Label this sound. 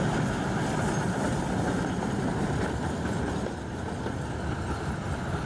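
tram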